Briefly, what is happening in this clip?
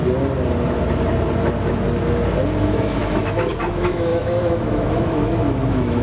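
Heavy diesel truck engines labouring under load as loaded trucks crawl through deep mud ruts, a steady low drone whose pitch shifts up and down with the throttle.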